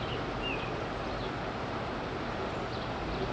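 Creek water rushing over shallow rocky riffles in a steady wash, with birds giving short chirps through it.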